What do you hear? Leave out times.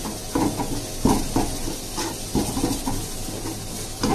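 A perforated metal spatula stirs and scrapes ground coriander roasting in a metal kadhai, over a steady frying sizzle.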